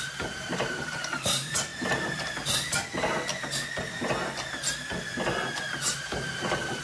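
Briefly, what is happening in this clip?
Blackstone hit-and-miss hot-bulb oil engine running.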